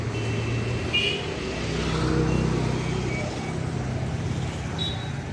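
Street traffic: a motor vehicle's engine running close by, a low hum that swells about one and a half to two and a half seconds in and then fades, with a few faint short high chirps above it.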